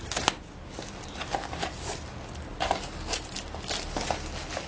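Paper packaging rustling and crinkling as a small gift box tied with a ribbon is handled and untied, with irregular light clicks and scrapes throughout.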